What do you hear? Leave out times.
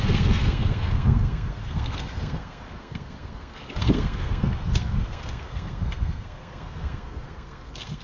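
Wind buffeting the camera microphone in gusts, rising and falling, with a few short knocks and clicks.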